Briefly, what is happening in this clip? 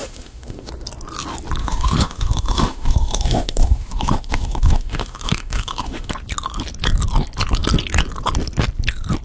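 Close-miked eating of potato bread: bites into the browned crust and steady chewing, with a dense crisp crackle.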